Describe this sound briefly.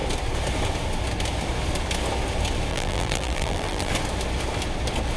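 Torrential rain and hail drumming on the roof and windshield of a Citroën Jumper van, heard from inside the cab as a loud, steady, dense patter of countless small hits over the low rumble of the engine and tyres.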